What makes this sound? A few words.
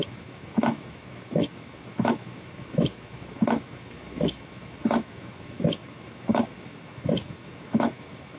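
Stirling engine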